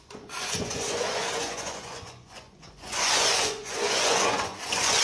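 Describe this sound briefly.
Pegtooth bucking crosscut saw cutting through a log by hand, its teeth rasping through the wood.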